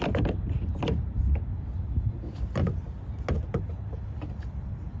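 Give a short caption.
2008 Cadillac CTS plastic exterior door handle clicking and knocking against the door's handle housing as it is worked into place by hand.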